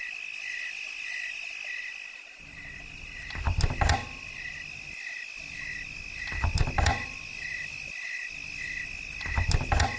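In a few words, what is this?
insects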